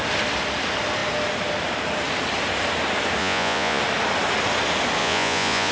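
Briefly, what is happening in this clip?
Steady hiss of a rainy city street: traffic rolling over wet pavement, mixed with falling rain.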